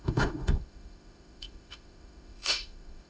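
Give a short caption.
Plastic LEGO bricks being handled and pressed together: scattered sharp clicks and short clusters of clattering and rustling, with quiet gaps between.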